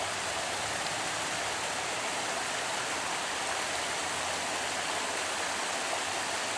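Shallow mountain creek running over rocks and a small cascade, a steady rushing close by. Near the end it cuts off abruptly, giving way to a quieter, lower rumble.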